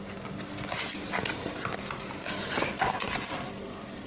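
Paper pages of a hardcover comic-book collection rustling as they are handled and turned: scattered short crackles, bunched about a second in and again around three seconds.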